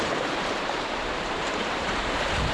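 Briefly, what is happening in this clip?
White-water river rapids rushing and splashing around a kayak, with paddle strokes in the water and wind buffeting the microphone in low thumps.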